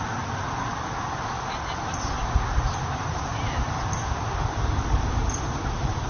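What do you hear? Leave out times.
Outdoor ambience: a steady hiss and a low uneven rumble of wind on the microphone.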